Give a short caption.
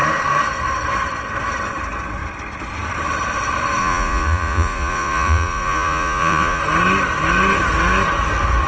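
1989 Arctic Cat Jag 440's fan-cooled two-stroke twin engine running hard as the snowmobile is ridden.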